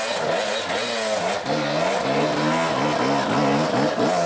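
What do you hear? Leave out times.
Dirt bike engine running close by with a steady, rapid beat.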